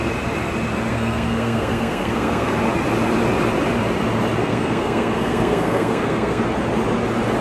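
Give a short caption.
G subway train running through the station.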